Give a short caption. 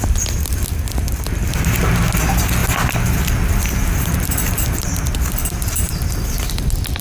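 Chickens clucking in the background, with many short sharp clicks and crackles from close-up scraping and a wood fire.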